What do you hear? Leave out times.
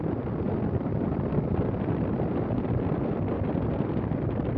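Wind buffeting the microphone of a camera on a moving motorcycle: a dense, steady rumble with no clear engine note standing out.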